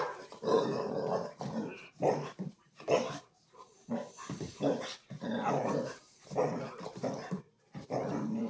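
A dog growling and barking in excited play, in a string of short bursts with brief gaps between them.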